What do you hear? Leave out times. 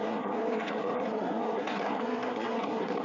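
Truck engine idling steadily, with a few sharp clicks and some rustling as a plastic smoke tarp is spread over the load.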